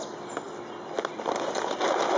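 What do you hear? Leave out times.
A few sharp clicks.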